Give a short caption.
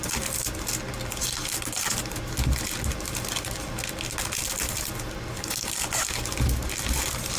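Foil-lined Topps Stadium Club card-pack wrappers crinkling and tearing as packs are opened and handled, in irregular crackles with a few soft thumps.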